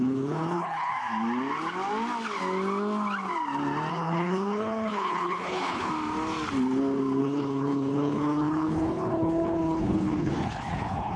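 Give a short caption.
Ferrari 458 Italia's naturally aspirated V8 idling as the sound fades in.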